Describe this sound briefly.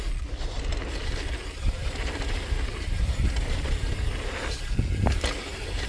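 Mountain bike descending a dirt trail heard from a bike-mounted camera: a steady rumble of tyres on packed dirt and wind on the microphone, with the chain and frame rattling over bumps. A few sharp knocks come through.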